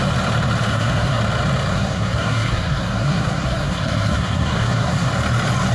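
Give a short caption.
Sanman 6000 tractor's diesel engine running steadily.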